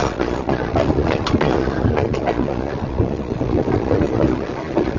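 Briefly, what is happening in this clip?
Passenger train running on its rails, heard from an open carriage window: a steady rumble with the clickety-clack of the wheels over rail joints, and a few brief high wheel squeals.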